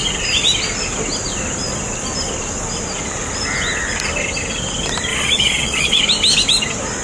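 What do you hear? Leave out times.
Outdoor ambience of many birds chirping over a steady, high-pitched insect drone.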